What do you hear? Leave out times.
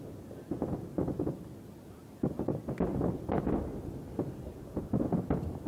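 Large aerial firework shells bursting in rapid succession.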